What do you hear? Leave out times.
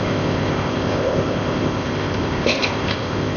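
Steady dining-room background hum with a faint murmur of distant voices.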